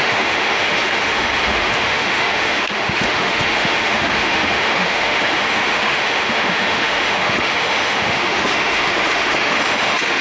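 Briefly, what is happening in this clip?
Creek water flowing steadily over stones.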